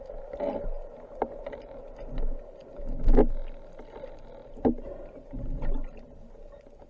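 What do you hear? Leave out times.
Underwater sound picked up by a diver's camera: a steady hum with the rush and bubbling of water moving past the housing.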